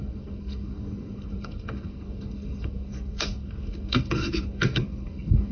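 Light plastic clicks and taps as an electrolytic capacitor is seated in a component tester's ZIF socket, the socket lever clamped and the test button pressed. The clicks are scattered, with the sharpest about halfway through and a dull knock near the end.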